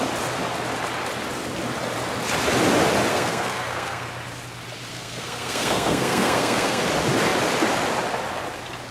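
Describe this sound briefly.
Small waves breaking and washing up a pebble beach.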